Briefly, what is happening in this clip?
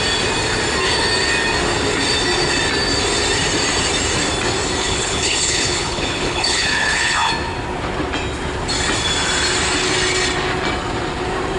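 Heritage passenger carriages rolling slowly past on steel rails: a steady rumble of wheels and running gear with occasional clicks, and high-pitched wheel squeal that comes and goes throughout.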